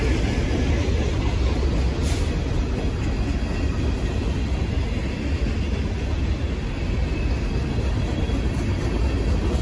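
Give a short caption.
Freight cars of a CSX manifest train rolling past close by: a steady, loud rumble and clatter of steel wheels on the rails.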